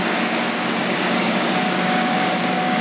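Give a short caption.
Kohler 100 kW diesel generator set running at a steady speed just after starting, its engine noise even throughout with a thin steady whine over it.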